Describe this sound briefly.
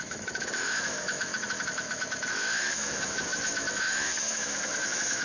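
Babetta 210 moped's single-cylinder two-stroke engine, fitted with a shortened exhaust, revved loudly up and down again and again.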